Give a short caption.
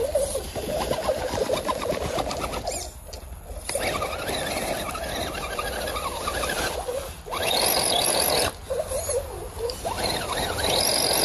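Electric motor and gears of a scale RC crawler whining as it climbs over dirt and roots, the whine rising and falling in pitch with the throttle.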